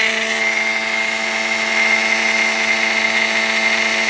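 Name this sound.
heat gun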